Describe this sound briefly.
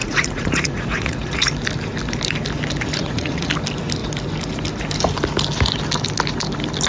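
Persian cats eating wet cat food from plastic bowls: irregular wet chewing, smacking and clicking sounds, over a steady low hum.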